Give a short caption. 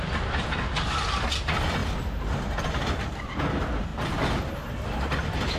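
Onride sound of a Reverchon Gliding Coaster car running along its steel track: a constant low rumble of wheels and wind on the microphone.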